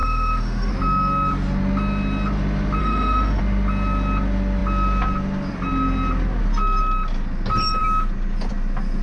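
JCB 3CX backhoe loader reversing, its diesel engine running steadily under a reversing alarm that beeps about once a second. The beeping stops a little after seven and a half seconds in.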